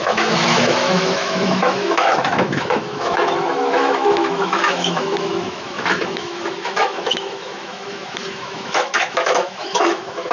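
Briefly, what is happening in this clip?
Steel pipe clamps being handled on a wooden workbench: irregular metal clanks and knocks as the pipes and clamp jaws are moved and set against a wooden tabletop frame, with scraping and sliding in between.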